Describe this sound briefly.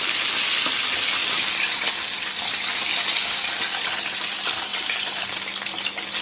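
Battered chicken deep-frying in a pot of hot oil: a dense, steady crackling sizzle.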